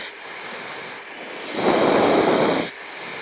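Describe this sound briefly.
A pilot's breathing picked up by an open intercom microphone in a chase aircraft's cockpit.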